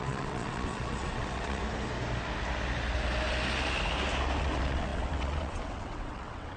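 A vehicle passing close by: a deep rumble with rushing noise that builds to its loudest about three and a half to four and a half seconds in, then fades away.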